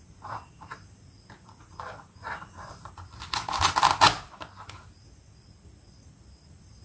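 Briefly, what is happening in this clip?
Plastic velcro toy food pieces being pulled apart and set down on plastic toy cutting boards.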